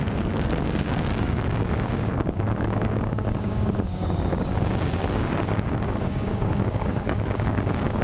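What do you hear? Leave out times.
Quadcopter camera drone's propellers and motors running steadily, a low hum recorded by the drone's own camera, with wind noise on the microphone.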